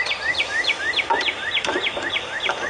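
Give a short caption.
Sharp plastic clicks and knocks as a headlight bulb socket is pushed down and twisted into its plastic headlight housing.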